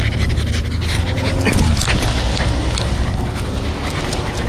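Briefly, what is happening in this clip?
A corgi panting steadily, heard very close from a camera on its collar, with frequent small clicks and a low rumble.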